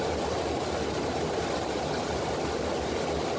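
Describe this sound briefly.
Shallow stream water rushing steadily over the concrete floor of a culvert and spilling in a thin sheet over its concrete lip, a continuous even rushing.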